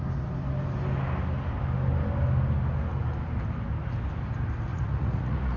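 Steady rumble and hiss of highway traffic passing, with no single vehicle standing out.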